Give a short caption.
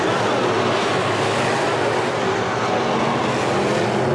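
Several sport modified dirt-track race cars running at speed, their engines a loud, steady, overlapping drone as the field passes and races through the turns.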